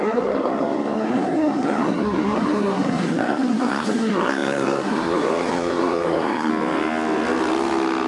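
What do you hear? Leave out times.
Autocross racing cars on a dirt track, their engines revving hard, the pitch climbing and dropping again and again with throttle and gear changes, more than one car heard one after another.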